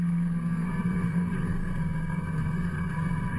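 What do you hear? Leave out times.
Motorcycle engine running steadily at cruising speed, heard from the rider's own bike, with road and wind noise.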